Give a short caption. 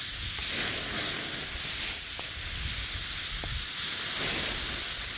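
Whole beef tongue sizzling on a hot steel plate over a wood fire.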